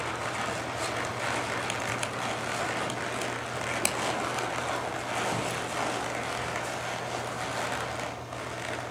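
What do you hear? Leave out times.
Steady hiss of background noise with a constant low hum, broken by a few faint, irregular clicks and knocks.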